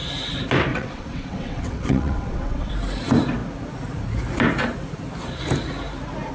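Kitchen knife chopping through fish onto a board: five sharp knocks, about one every second and a quarter.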